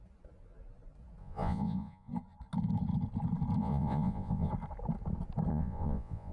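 Underwater sounds of a spearfisher handling his speargun: a sudden sharp crack about one and a half seconds in, then churning water with many sharp knocks and clatters.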